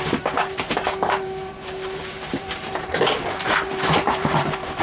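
A long cardboard shipping box being opened by hand and its paper-wrapped contents pulled out: cardboard and paper rustling and scraping, with many short knocks and taps.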